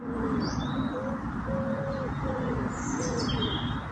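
A pigeon cooing a phrase of about five low notes, with a few high small-bird chirps about a second in and again near the end, over steady background noise.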